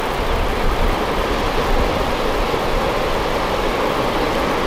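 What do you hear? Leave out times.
Ocean surf washing onto a beach.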